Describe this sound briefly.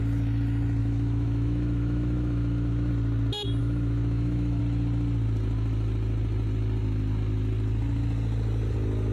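2015 Honda CBR1000RR's inline-four engine with a Yoshimura exhaust, idling steadily.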